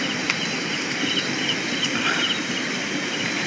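Outdoor ambience: insects chirping and trilling steadily in short repeated pulses over a steady background hiss, with a few faint clicks.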